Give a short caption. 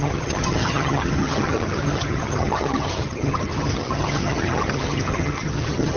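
Strong wind buffeting the microphone in gusts, over choppy waves lapping and slapping against an inflatable boat.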